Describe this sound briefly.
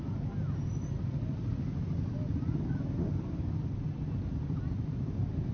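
A slow procession of motorcycles and cars passing close by, their engines making a steady low rumble.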